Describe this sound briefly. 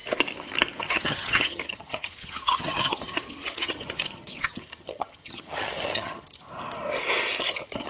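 Close-miked chewing of cheesy shepherd's pie (ground beef, vegetables, mashed potato and melted cheese), a dense, irregular run of wet mouth clicks, smacks and soft bites.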